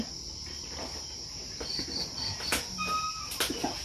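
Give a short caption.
Steady chorus of crickets trilling.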